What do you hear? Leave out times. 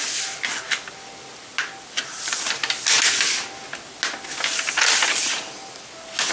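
Clear plastic anti-scuff sheet and its paper backing crinkling and rustling as the backing is peeled and the sheet is laid onto a cricket bat's face. It comes as a string of short rustles.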